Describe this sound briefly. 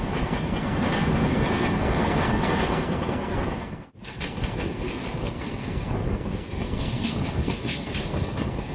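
Express passenger train running, heard from on board: a steady rumble with wheels clattering over the rail joints.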